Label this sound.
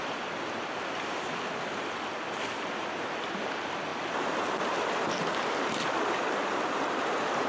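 creek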